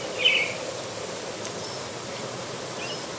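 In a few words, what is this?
bumblebee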